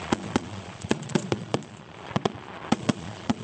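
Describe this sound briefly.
Fireworks finale: a dense starmine barrage of aerial shells bursting in rapid, overlapping sharp cracks and booms.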